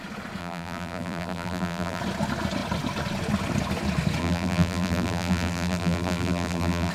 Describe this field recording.
stream running under farm, SDRLP project funded by The Heritage Lottery Fund